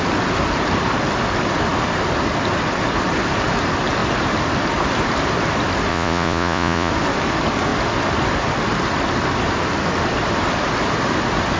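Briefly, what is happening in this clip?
Shallow trout-stream riffle rushing steadily over rocks.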